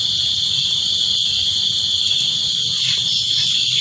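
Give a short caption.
A steady, unbroken chorus of night insects chirping at a high pitch.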